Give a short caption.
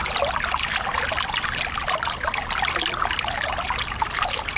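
Water trickling steadily, a continuous flow with many small irregular splashes.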